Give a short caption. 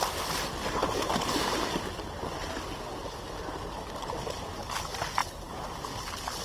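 Water rushing and splashing along the hull of a moving motorboat, the bow wave swelling and easing with the chop, with scattered sharp splashes.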